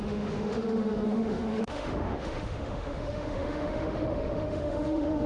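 Wind rushing across the microphone over open water, with a steady engine drone underneath. The drone's pitch jumps higher suddenly about one and a half seconds in.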